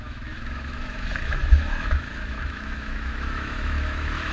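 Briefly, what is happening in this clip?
ATV engine running while riding over rough field ground, with heavy wind buffeting on the microphone.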